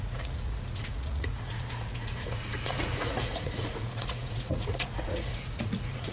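Scattered sharp clicks and crackles of hands handling candy packaging, the loudest about three seconds in and several more in the last few seconds, over a steady low hum.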